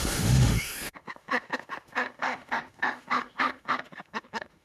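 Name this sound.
duck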